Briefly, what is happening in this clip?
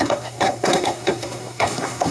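Hand screwdrivers driving screws into a CD player's sheet-metal chassis during reassembly: irregular clicks, scrapes and small metallic rattles of the tool and parts.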